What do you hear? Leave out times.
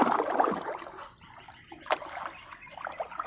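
Water splashing and dripping in irregular spells as a wet gill net is pulled by hand from the water into a small boat.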